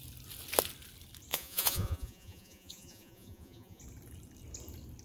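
A dog's paw splashing in shallow creek water and wet mud at the bank: a few small sharp splashes and drips about a half to one and a half seconds in, then only faint water sounds.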